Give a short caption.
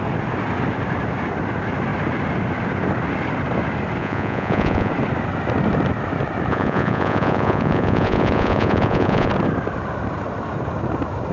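Wind rushing over the microphone with a vehicle running underneath, slowly easing off.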